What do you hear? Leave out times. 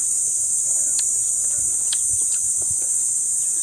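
A steady, high-pitched drone of insects runs throughout, the loudest sound, with scattered close-up clicks and crunches of chewing and tearing crispy deep-fried pork knuckle by hand.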